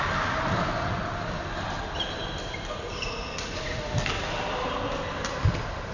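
Badminton rally: rackets striking the shuttlecock with several sharp hits, short squeaks of court shoes, and a heavy thud of a footfall near the end, the loudest sound. All of it echoes in a large sports hall.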